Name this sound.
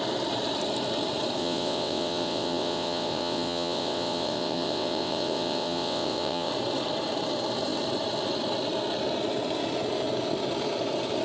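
wire wheel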